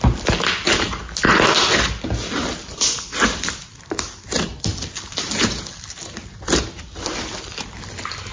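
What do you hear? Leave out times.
Glossy slime mixed with clay and glitter being stretched, folded and squeezed by hand, giving clusters of sticky crackles and small popping clicks.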